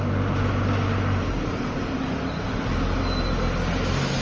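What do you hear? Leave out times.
Forklift engine running steadily, a low hum under a hiss of workshop noise.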